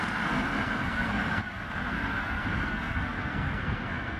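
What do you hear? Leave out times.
A train approaching.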